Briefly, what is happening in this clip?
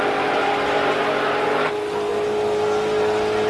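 Drag-racing doorslammer V8 engines revving hard in rising and falling sweeps.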